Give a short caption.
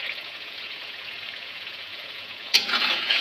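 Steel spoon stirring and scraping a spice paste frying in a metal pan, irregular scrapes and clicks over a continuous sizzle as the masala is fried down with a little water.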